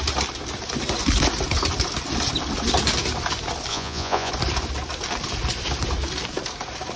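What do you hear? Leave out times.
A flock of domestic pigeons crowding to feed: many birds cooing, with wings flapping and jostling.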